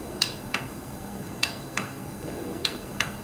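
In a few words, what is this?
push button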